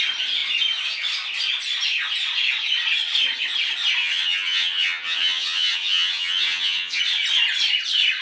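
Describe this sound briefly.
A flock of birds calling continuously, many calls overlapping.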